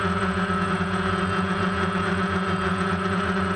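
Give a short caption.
Steady, even-pitched hum of a multirotor drone's motors and propellers, picked up by the camera riding on the drone.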